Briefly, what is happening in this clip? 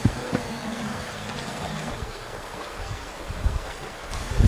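A small forest stream flowing steadily, a soft even rush of water.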